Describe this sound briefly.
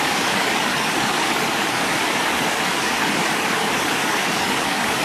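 Steady rushing of creek water tumbling over rocks and small cascades.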